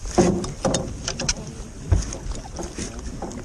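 Fishing boat at sea: a low steady rumble with water and wind noise, broken by a few short, faint sounds about half a second in.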